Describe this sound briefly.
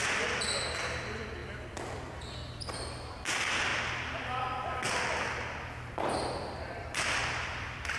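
A jai alai pelota is served and rallied.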